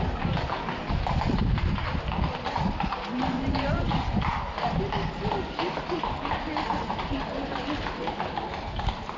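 Irregular clip-clop of hard steps on stone paving, with voices in the background.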